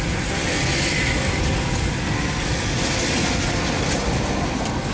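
Car on the move: a steady low rumble of engine and road noise, with a brief swell of hiss about half a second in.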